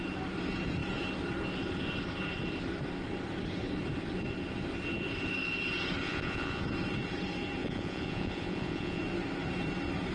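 Jet aircraft engines running: a steady rumble with a thin, high turbine whine held throughout.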